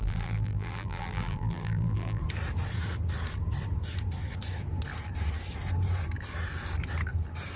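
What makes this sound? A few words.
spray can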